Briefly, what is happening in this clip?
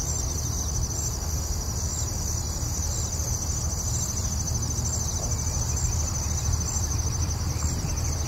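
High, steady chirring of insects over a low rumble of background noise.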